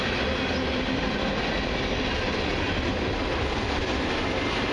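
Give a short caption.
Freight train cars, mostly tank cars and covered hoppers, rolling past: a steady rumble and rattle of steel wheels on the rails.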